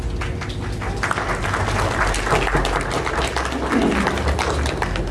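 A room of guests applauding: scattered claps build to full applause about a second in, then die away near the end.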